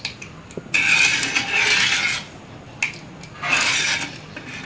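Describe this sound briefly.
A spoon scraping and stirring in a nonstick pan in repeated, uneven strokes, working undissolved sugar through coconut water to dissolve it.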